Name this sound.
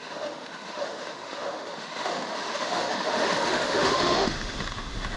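skateboard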